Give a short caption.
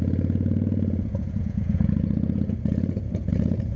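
V-twin cruiser motorcycle engine heard from the rider's seat, pulling away from a stop and gaining speed through the gears.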